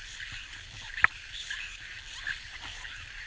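Wind and handling rumble on a handheld action camera's microphone, with one sharp click about a second in.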